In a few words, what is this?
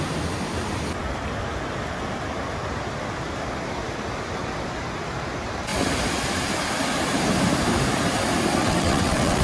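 waterfall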